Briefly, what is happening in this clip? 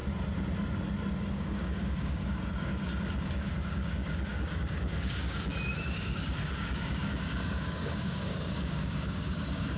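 A lash-up of Norfolk Southern diesel-electric locomotives, including a rebuilt GE AC44C6M, moving past close by, their engines running with a steady low drone under a spread of rail noise.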